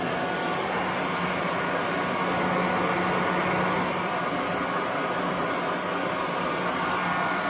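Heat gun blowing a steady rush of air with a low motor hum, worked over freshly poured epoxy resin.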